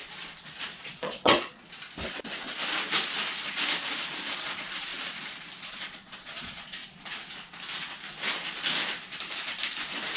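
Clear plastic bag crinkling and rustling as it is opened and worked off a foam model-airplane tail piece, with one sharp snap about one and a half seconds in.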